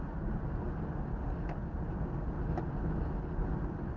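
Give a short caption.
Steady road noise from a car driving along an open road.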